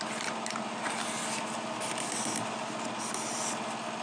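Small clicks and light scraping of metal on metal as a Yale cylinder lock is handled and straightened in its mount, over a faint steady hum.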